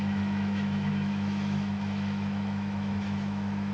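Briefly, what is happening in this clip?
Microwave oven running with its steady electrical hum while the metal spring of a wooden clothes peg arcs inside, adding bursts of crackling several times.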